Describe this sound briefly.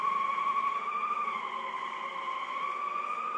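Shark Sonic Duo hard-floor cleaner running with its polishing pad as it is pushed over a hardwood floor.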